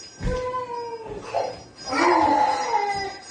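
Two drawn-out wordless vocal calls, each sliding down in pitch, the second louder and longer; a low thump comes with the start of the first.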